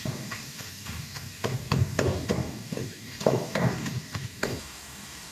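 Pestle pounding chillies, coriander and salt in a stone mortar: a run of irregular dull knocks that stops about four and a half seconds in.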